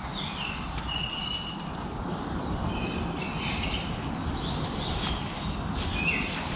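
Woodland birds calling and singing at dawn: scattered short, high chirps and whistles over a steady low background rumble. Near the end comes a louder call that falls in pitch.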